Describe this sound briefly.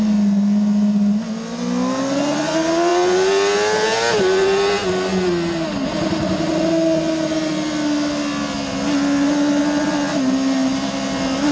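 Sport motorcycle engine heard onboard at racing speed. Its pitch climbs and falls over and over as the bike accelerates and slows through the corners, with a couple of sharp drops in pitch, over a steady rush of wind.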